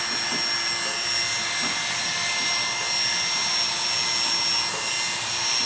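Oster Classic 76 hair clipper with a 3 3/4 (13 mm) blade running with a steady high whine as it cuts hair, pushed up against the grain.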